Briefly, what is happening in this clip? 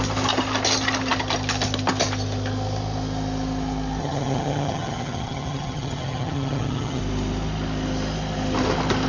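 Diesel excavator engine running steadily.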